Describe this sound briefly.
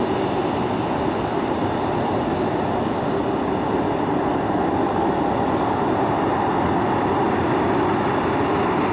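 Jet engines of a taxiing Airbus A330-200 running at taxi power: a steady rush with a high whine.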